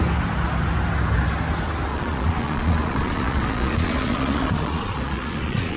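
Road traffic noise from passing cars: a steady low rumble that is strongest at the start and eases after about a second.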